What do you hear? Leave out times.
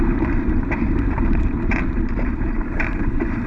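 Bicycle riding along a dirt trail: a steady low rumble of tyres and wind, with frequent small rattles and clicks from bumps in the track.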